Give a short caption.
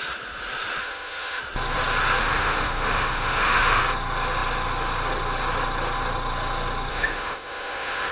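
Aztek A470 airbrush hissing as it sprays weathering paint onto an HO model boxcar, the air flickering as the trigger is worked.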